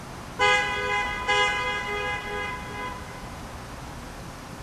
Sound effects > Vehicles
Faint city ambience Car honk
street, traffic, city, street-noise, urban